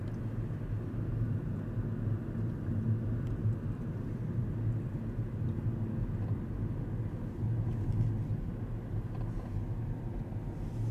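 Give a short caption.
Car driving: a steady low rumble of road and engine noise with no change in pace.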